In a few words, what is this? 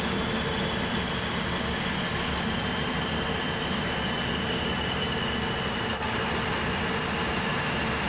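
ship engine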